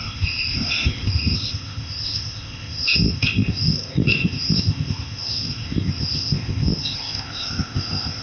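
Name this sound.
insect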